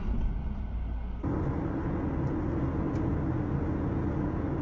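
Steady road and engine noise of a car driving. About one and a half seconds in, it switches abruptly to a different, slightly louder steady drone, as at a cut between two clips.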